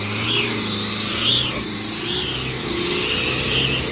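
Nissan Patrol four-wheel drive's engine revving under load as its tyres churn in bog mud, the vehicle stuck and trying to drive out. The revs and the spray noise rise and fall over and over.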